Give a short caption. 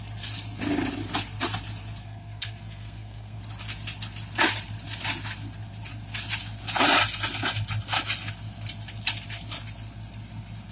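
Zanon TMR heavy reversible flail mulcher on a small tractor shredding brush and wood: a steady drone from the tractor engine and spinning rotor, with frequent irregular cracks and clatters as branches are smashed and debris is thrown.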